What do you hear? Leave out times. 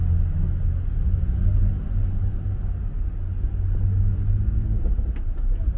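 A motor vehicle engine running low and steady.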